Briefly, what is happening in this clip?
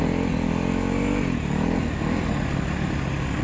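Honda CRF250R motocross bike's single-cylinder four-stroke engine under way, revving up and falling back over and over as the throttle is opened and closed.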